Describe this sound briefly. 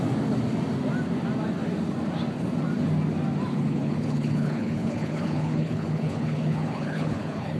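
Race car engines running steadily as the cars circle the track, a continuous low drone throughout.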